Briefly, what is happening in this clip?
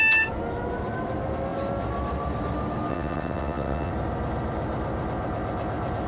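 Class 66 diesel-electric locomotive's two-stroke V12 engine and traction drive running, heard from inside the cab.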